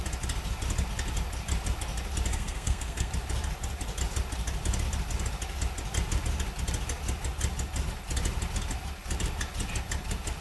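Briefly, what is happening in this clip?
Carbureted 327 small-block Chevy V8 with side pipes running loudly on a cold start.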